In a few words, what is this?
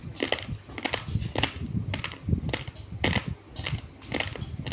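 chewing rice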